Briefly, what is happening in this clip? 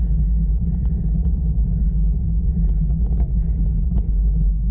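Steady low rumble picked up by a camera riding on a bicycle as it climbs a rough tarmac road, from road vibration and air moving over the microphone, with scattered faint clicks and rattles.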